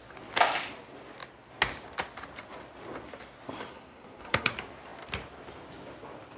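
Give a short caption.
Plastic snap clips on the bottom cover of a Lenovo IdeaPad 100-14IBD laptop clicking loose one after another as the cover is prised off by hand. About ten sharp clicks and cracks.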